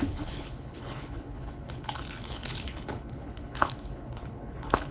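Clear plastic protective film on a diamond painting canvas crinkling faintly as it is handled and lifted, with a few short sharp crackles.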